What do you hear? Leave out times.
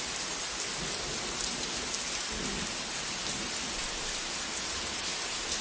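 Heavy rain falling steadily.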